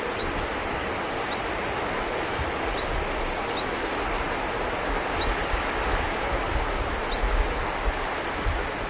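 Steady outdoor rushing noise with wind rumbling on the microphone, and a small bird giving a short high chirp about once a second.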